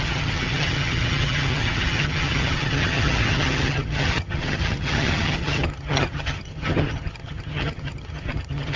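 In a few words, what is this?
vehicle interior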